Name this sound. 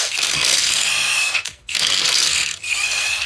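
impact wrench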